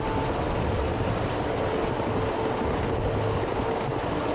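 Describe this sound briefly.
Ride-on miniature train running steadily along its track, heard from aboard: a continuous rumble of wheels on rails with a faint steady tone over it.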